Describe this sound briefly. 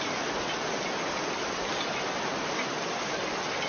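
Heavy rain falling steadily, a dense even hiss with individual drops standing out here and there.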